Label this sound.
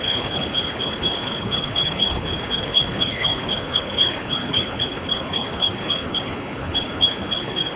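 chirping animal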